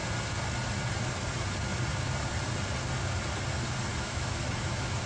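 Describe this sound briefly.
2000 Ford F-150's 4.2-litre V6 idling steadily, its PCV vacuum hose leaks repaired, now running much better and smoother.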